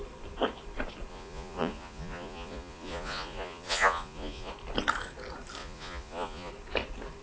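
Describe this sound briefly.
Close-miked biting and chewing of crisp croffles (croissant waffles), with irregular crunches throughout.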